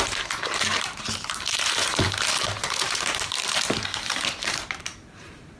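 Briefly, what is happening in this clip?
Foil baseball card pack being torn open.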